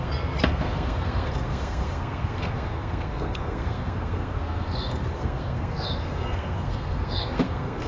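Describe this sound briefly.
A kitchen knife trims the stem ends off fresh okra pods, giving a few soft sharp clicks and cuts.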